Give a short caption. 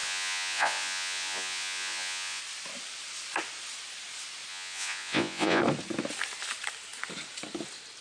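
Kitchen knives cutting carrots and other vegetables on wooden chopping boards.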